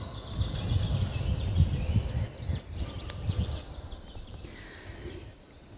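Wild birds singing faintly in the surrounding woods, over a low, uneven rumble.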